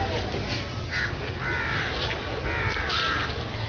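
A bird giving several harsh calls, from about a second in until shortly after three seconds, over a steady low hum.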